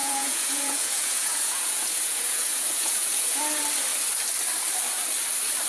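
Steady rushing of river water, an even hiss that holds level throughout, with two brief voiced calls over it, one just after the start and one near four seconds in.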